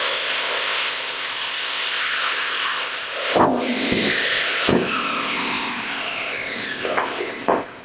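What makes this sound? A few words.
circular saw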